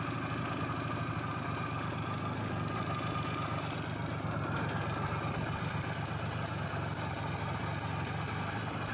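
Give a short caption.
Vehicle engine running steadily throughout, heard from on board the vehicle.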